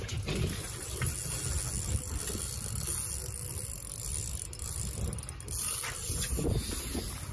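Daiwa spinning reel being cranked against a fish, its gears whirring and rattling, over an uneven rumble of wind on the microphone, with a few handling knocks.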